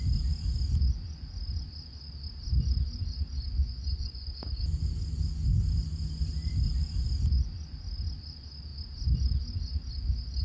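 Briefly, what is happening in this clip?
Crickets chirping in a steady high trill over a low rumble.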